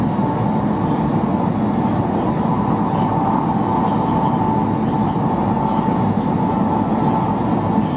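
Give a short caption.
Steady running noise heard inside the cabin of a high-speed bullet train at speed: an even rumble and rush with a thin steady whine running through it.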